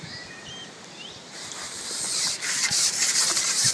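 Rubbing and scraping handling noise close to the microphone, starting faint and building up from about halfway as the camera is moved, with short scraping strokes toward the end. Small birds chirp faintly in the first second.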